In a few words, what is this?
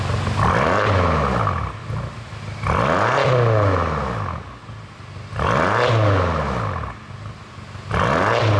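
car exhaust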